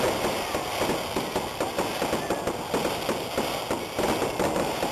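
Fireworks barrage: a dense, rapid run of sharp bangs and crackling reports, many a second, from aerial shells bursting.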